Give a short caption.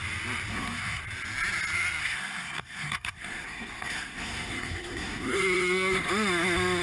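Dirt bike engine with a freshly rebuilt top end, revving hard and rising and falling in pitch as it is ridden around a grass motocross track.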